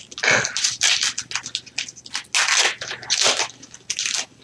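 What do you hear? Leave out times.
Foil wrapper of a hockey card pack being torn open and crinkled by hand.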